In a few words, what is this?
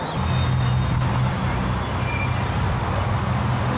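drone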